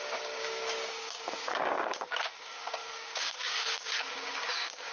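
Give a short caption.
Pneumatic brad nailer firing into wooden slats, sharp clicks with short hisses of air, mixed with wood pieces knocking and rubbing as they are handled.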